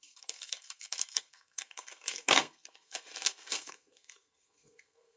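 Foil trading-card booster-pack wrapper crinkling and rustling as it is handled, in a run of short crackles; the loudest comes about two and a half seconds in, and it dies down over the last second or two.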